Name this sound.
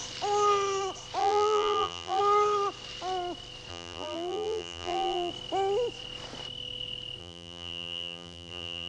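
baby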